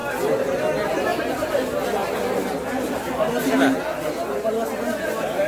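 Several people talking at once, indistinct overlapping chatter with no single clear voice.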